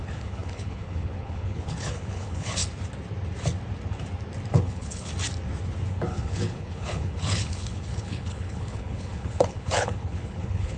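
Wooden spatula scraping and knocking against a cast iron skillet as hot dogs are turned among Brussels sprouts: scattered short scrapes and clicks, the sharpest about halfway through and again near the end, over a steady low hum.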